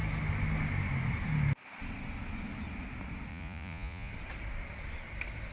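Steady outdoor background noise with a low rumble and a faint hiss. It breaks off abruptly about one and a half seconds in at an edit and comes back slightly quieter.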